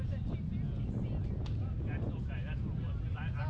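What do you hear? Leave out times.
Steady low rumble of wind buffeting the microphone, with indistinct voices of players chattering across the field.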